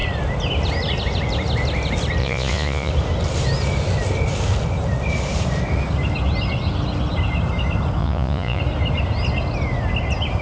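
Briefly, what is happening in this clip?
Several small birds chirping and trilling continuously over a steady low background rumble.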